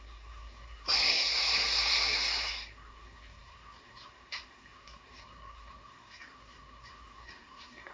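A long draw on a vape mod with a Beast sub-ohm tank: one breathy hiss of air pulled through the tank, lasting about two seconds, followed by a few faint clicks.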